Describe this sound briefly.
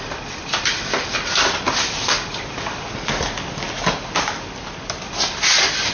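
A plastic disc case and its cardboard slipcover being handled.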